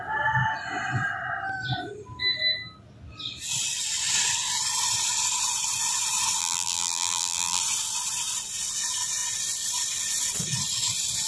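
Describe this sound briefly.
Brazing torch flame hissing steadily while it heats a copper filter drier and capillary joint.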